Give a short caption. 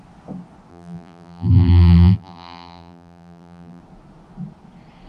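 French bulldog snoring in its sleep.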